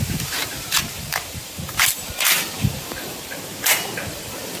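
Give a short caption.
A plastic toy pump-action shotgun being worked and fired: a string of about five sharp snaps with fainter clicks between.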